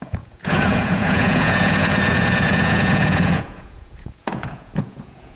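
Power drill spinning a 7/8-inch wood spade bit into a rifle stock, boring a shallow recess for a T-nut. It runs steadily for about three seconds, starting about half a second in and cutting off abruptly, and a few light knocks follow.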